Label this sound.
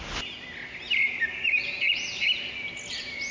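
birds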